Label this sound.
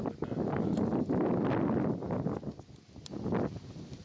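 wind, river water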